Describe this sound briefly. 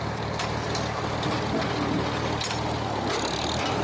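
Old farm tractor engine running steadily while digging out a pond.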